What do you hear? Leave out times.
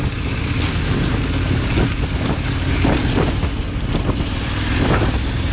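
Enduro motorcycle engine running steadily as it is ridden over a rough dirt track, heard from the rider's helmet camera.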